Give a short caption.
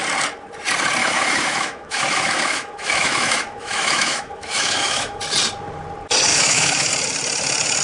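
Turning tool cutting a large wooden blank spinning on a wood lathe: a steady scraping hiss of shavings peeling off.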